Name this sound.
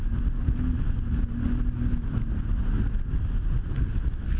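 jet ski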